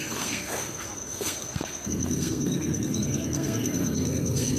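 Open wood fire burning under a pot in a brick stove, a steady low rumble that starts about two seconds in, after a few faint taps and a sharp click.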